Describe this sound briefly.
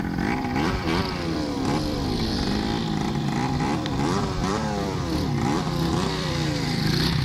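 Small mini dirt bike engine revving up and down over and over.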